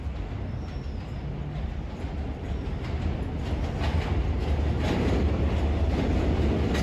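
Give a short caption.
A New York City subway 4 train, a stainless-steel R142-family car set, running on a steel elevated track.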